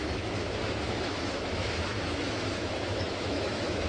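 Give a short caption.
Freight train wagons rolling past close by: a steady, loud rumble and rattle of wheels on the rails.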